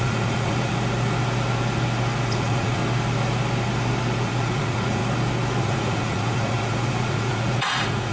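A steady low electrical hum with a faint hiss over it. Near the end comes a single short rustling clatter.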